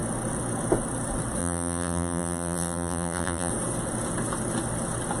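Steady background hiss and low hum with a few faint, light clicks and taps scattered through it.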